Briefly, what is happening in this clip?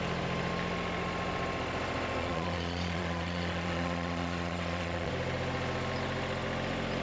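GEHL 1620 mini skid steer loader's Isuzu diesel engine running steadily at a constant speed.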